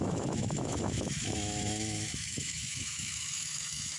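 Small battery-powered electric motor of a homemade miniature hand tractor running and rattling its drive as it moves, loudest in the first second and a half, followed by a short steady hum and a few light clicks.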